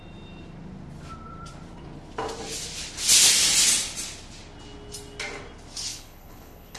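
Steel reinforcing bars being handled: a few sharp metallic clanks and one loud scrape lasting under a second about three seconds in.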